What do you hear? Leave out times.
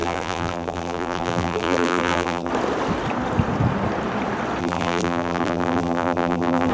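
Steady rushing of wind and water, swelling briefly a few times.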